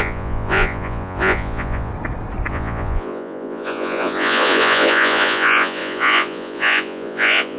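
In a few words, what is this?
duck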